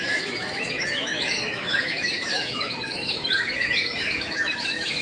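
White-rumped shamas singing in a contest chorus: many rapid whistled and chattering phrases overlap in a continuous, dense jumble of birdsong.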